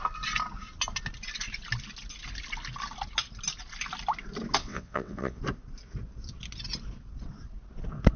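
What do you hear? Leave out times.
Plastic bag being handled, crinkling and rustling in a run of small clicks and scratchy bursts.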